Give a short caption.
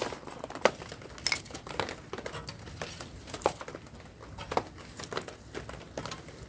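Dry wood-shaving kindling crinkling and rustling as it is handled and packed into a small steel wood stove's firebox.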